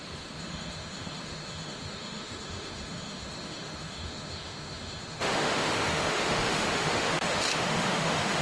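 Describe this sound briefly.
Night insects calling in a rapid, regular high-pitched pulsing over faint hiss.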